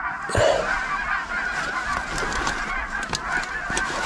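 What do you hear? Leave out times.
A large flock of geese honking continuously overhead, many calls overlapping into a steady chorus.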